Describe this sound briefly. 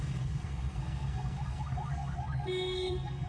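Steady engine and road rumble heard from inside a car moving through busy street traffic.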